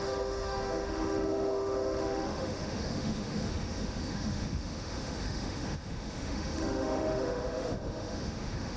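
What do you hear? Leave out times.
Locomotive air horn, a chord of several notes, blowing the grade-crossing signal of two long, one short and one long blast.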